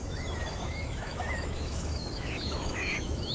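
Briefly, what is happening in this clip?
Outdoor nature ambience.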